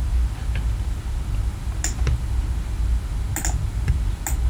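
A few sharp, faint clicks from working a computer's pointing input, one pair in quick succession, over a low steady hum.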